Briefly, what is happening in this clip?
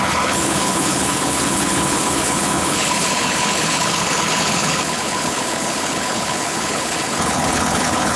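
A cut-together run of harvest machinery sounds opens with the tail of a steady test-card beep.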